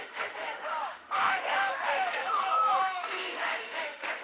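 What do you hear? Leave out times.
A crowd of demonstrators shouting slogans together, with hand clapping.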